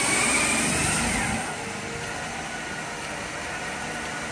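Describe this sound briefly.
Tajfun RCA 480 firewood processor running, a steady machine hum with sharp knocks now and then.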